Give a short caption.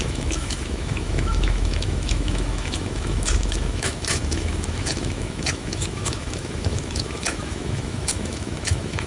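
Kittens eating from a plastic bowl: faint, irregular small clicks of chewing, with a few louder clicks now and then.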